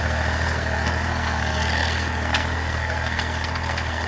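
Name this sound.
drone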